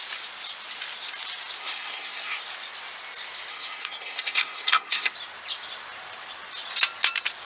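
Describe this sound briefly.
Rain pattering steadily on the plastic sheeting of a vine house, a dense scatter of light ticks.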